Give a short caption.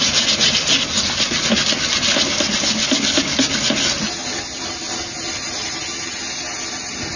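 Stiff brush scrubbing the rusty metal frame of a bread cutter under a running tap.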